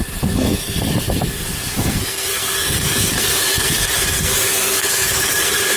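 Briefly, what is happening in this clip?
Electric motor and gearbox of a 1/10-scale RC rock crawler on rubber track units, whining steadily as it climbs a dirt hill.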